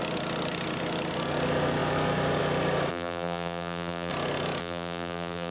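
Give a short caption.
1997 Vermeer SC252 stump grinder running under load.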